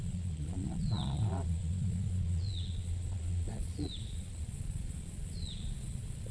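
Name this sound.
bird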